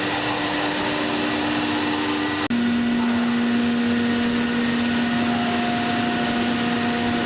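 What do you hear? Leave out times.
Steady hum of a CNC router and its vacuum hold-down pumps.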